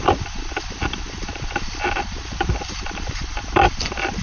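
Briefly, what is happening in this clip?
Wind rushing over an action camera's microphone during a paraglider flight, a steady low rumble broken by scattered knocks and rattles.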